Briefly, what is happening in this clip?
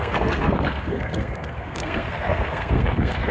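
Shallow seawater sloshing and splashing as a handful of razor clams is rubbed and rinsed, the shells clicking against each other, with wind rumbling on the microphone.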